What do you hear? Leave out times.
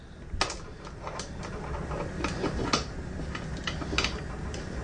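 The wing nuts on the lid of an All-American pressure canner are being turned down by hand, giving scattered metallic clicks and clanks.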